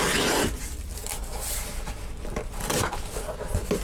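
Packing tape being ripped off a cardboard shipping box, a rasping tear in the first moment, followed by a few light knocks and rustles as the cardboard flaps are pulled open.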